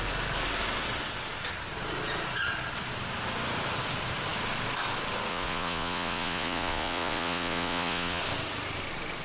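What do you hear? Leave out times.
An engine running steadily.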